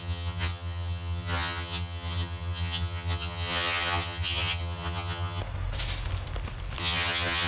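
Dry rustling and crackling with a few sharp snaps, in short bursts, the loudest near the end.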